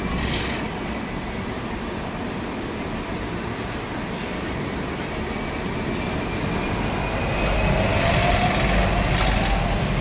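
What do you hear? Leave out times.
Hong Kong double-decker electric tram running, heard from its upper deck.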